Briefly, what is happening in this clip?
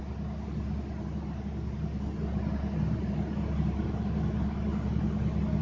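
A steady low hum at an even level throughout.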